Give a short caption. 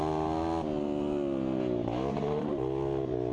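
Mini bike engine running hard under racing throttle, its pitch climbing and falling as the rider works through the revs.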